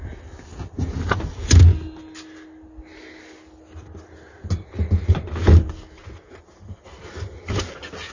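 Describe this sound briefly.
Rear seat backs of a 1991 Suzuki Sidekick being unlatched and folded down: soft handling rustles and clunks with three sharp knocks, the last the loudest.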